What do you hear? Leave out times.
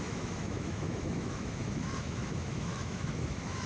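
Heavy storm surf breaking and washing up the beach: a continuous, steady rush of large waves and whitewater.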